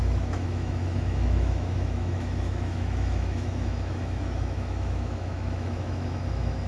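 Steady low rumble of the ship's engines running on standby as they warm up, heard from inside the wheelhouse.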